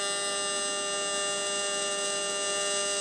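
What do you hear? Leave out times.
Welding arc buzzing steadily on the aluminum throwout-bearing stub of a 2008 Subaru Legacy five-speed manual transmission, laying the last section of the weld.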